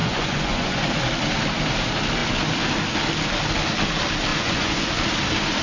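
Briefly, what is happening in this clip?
Small waterfall pouring onto rocks close to the microphone: a steady, loud rush of falling and splashing water.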